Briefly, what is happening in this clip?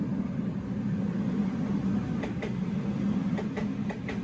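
Sydney Trains Waratah electric suburban train passing close by, with a steady low hum and rumble and a run of sharp wheel clicks over the rail joints. The clicks end with the loudest one, and the sound fades soon after as the train draws away.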